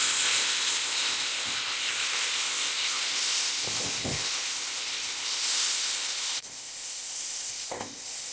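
Raw cubed chicken sizzling in hot oil in a frying pan, freshly added and being stirred with a plastic spatula. The loud hiss drops suddenly to a quieter sizzle a little before six and a half seconds in.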